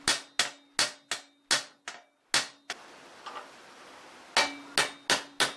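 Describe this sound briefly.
Hammer striking a steel pin punch to drive a rivet out of a coal shovel's steel socket resting on an anvil: sharp metallic taps, each with a short ring. A few irregular taps come first.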